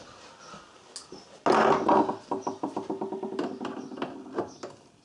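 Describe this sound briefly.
Hand and tool handling at a welder's sheet-metal front panel while the nut on the control shaft is undone: scattered clicks, knocks and short scrapes of metal parts.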